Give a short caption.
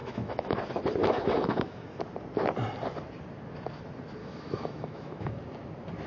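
Scuffs, scrapes and knocks of someone scrambling over rock, hands and shoes on stone, with handling bumps on the phone.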